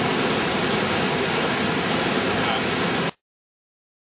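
Steady rushing outdoor noise of wind and water around a boat, even throughout, cutting off suddenly a little over three seconds in.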